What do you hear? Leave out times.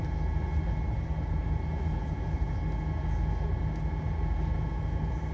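Passenger ferry's engine running steadily under way: a deep rumble with a steady whine of several tones above it, mixed with the rushing wash of the boat's wake.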